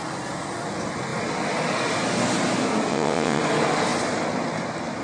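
Rushing noise of a passing vehicle, swelling to its loudest about three seconds in, then fading.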